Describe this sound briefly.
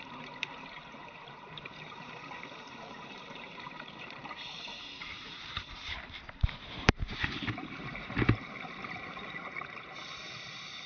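Scuba regulator breathing heard underwater.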